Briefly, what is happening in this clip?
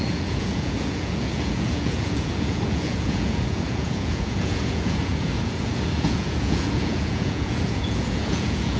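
Indian Railways covered goods wagons rolling past at steady speed, their steel wheels running over the track in a continuous rumble and clatter.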